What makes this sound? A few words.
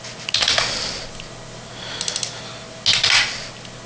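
computer mouse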